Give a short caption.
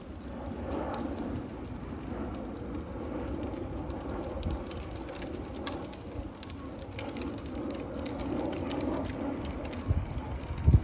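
Boeing 737-800's CFM56-7B turbofan engines passing overhead, a steady rushing rumble that grows gradually louder.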